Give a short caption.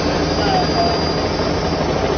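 Helicopter engine starting up in the cockpit with the doors off.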